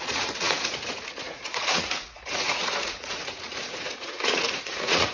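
Crinkling and rustling of pineapple-print wrapping as it is pulled open by hand, with several irregular louder crackles.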